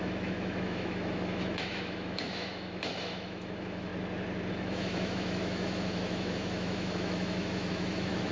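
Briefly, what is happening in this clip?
Steel hand hammer striking the hydraulic cylinder mount of a John Deere 650H dozer.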